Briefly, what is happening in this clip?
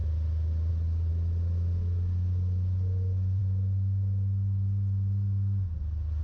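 Cabin drone of a 1951 Hudson Hornet under way, its flathead straight-six running at steady cruising speed: a loud, even low hum.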